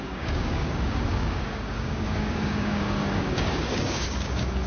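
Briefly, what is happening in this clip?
Movie action soundtrack of a semi truck and cars running at highway speed.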